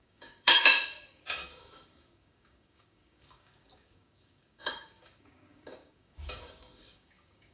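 Cutlery clinking against plates as people eat, about six sharp clinks with a short ring. The loudest come about half a second in, with more spread through the rest.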